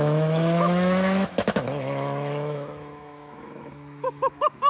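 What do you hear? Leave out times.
Tuned turbocharged four-cylinder engine of a Ford Focus RS Mk3: a blip of revs.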